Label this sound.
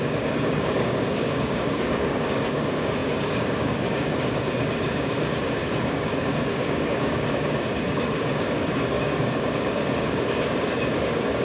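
mask machine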